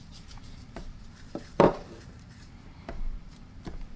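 Knocks and clicks of the empty Ingersoll-Rand 2131 impact wrench housing being handled and set down on a wooden workbench. There is one loud knock about one and a half seconds in that rings briefly, and a second, smaller knock about a second later.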